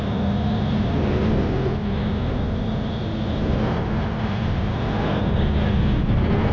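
Fairground thrill ride running, heard from on board: a steady low mechanical hum under a rushing noise.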